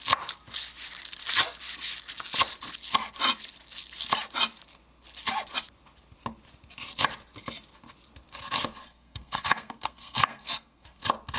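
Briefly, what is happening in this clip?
Chef's knife cutting green onions and onion on a wooden cutting board.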